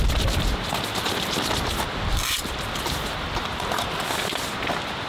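Strong wind gusting against a shelter tent, a gust rumbling on the microphone at the start, then the tent fabric rustling and crackling with scattered light clicks, and one brief sharp rustle about two seconds in.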